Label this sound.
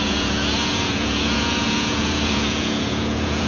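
wood chipper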